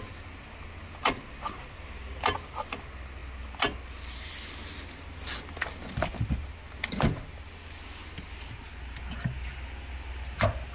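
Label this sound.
car interior trim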